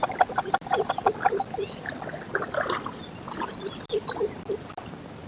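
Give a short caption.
A short splash of water as the wet cast net is lifted and gathered.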